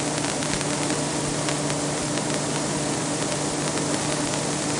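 Steady hiss with a low, even hum underneath: the background room tone of the dialogue recording, with no other event.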